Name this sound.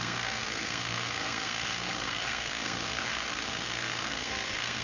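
impact wrench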